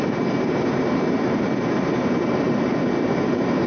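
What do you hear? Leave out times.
Boeing 737-200's Pratt & Whitney JT8D turbofan engines heard inside the passenger cabin during the climb after takeoff: a steady rumble with a thin, steady high whine over it.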